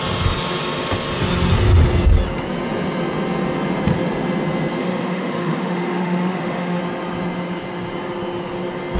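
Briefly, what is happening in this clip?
iRobot Roomba j7 robot vacuum running: a steady whir from its suction fan and brush rolls, with a few sharp knocks along the way.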